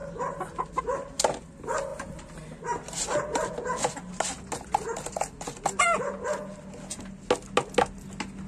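Hens clucking in short, repeated calls, a few of them rising squawks, over many sharp clicks and rustles of grain and lime being tipped and stirred into the feed.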